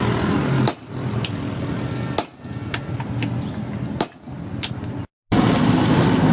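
Hammer blows on a chisel held in tongs against red-hot steel on an anvil: six sharp strikes in pairs, a heavy blow then a lighter one. About five seconds in, after a brief break, the steady crackling hiss of stick arc welding begins.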